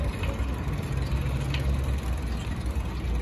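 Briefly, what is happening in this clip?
Steady city street traffic ambience heard from a moving bicycle: a constant low rumble under a wash of street noise.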